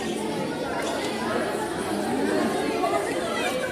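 Indistinct chatter of many spectators' voices in a large hall, at a steady moderate level, with a few faint sharp clicks.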